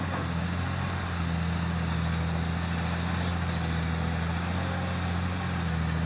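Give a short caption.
Diesel engine of a Komatsu PC350LC long-boom excavator running steadily under working load, a constant low hum with small dips in pitch as the boom and bucket are worked.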